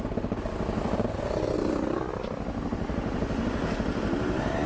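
Yamaha Ténéré 700 motorcycle engine running while riding, the revs rising and falling with the throttle. The revs dip about one and a half seconds in, then climb again.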